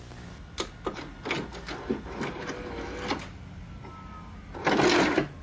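A few irregular sharp clicks and clunks, then a short, louder rushing burst about five seconds in.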